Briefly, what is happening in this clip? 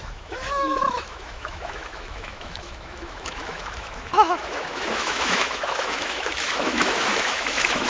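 Splashing in a shallow river as bathers scoop water over themselves.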